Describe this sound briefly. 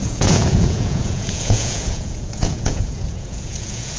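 Aerial fireworks display: a series of sharp booms from shells launching and bursting, about six of them at irregular intervals, with a low rumble carrying on between them.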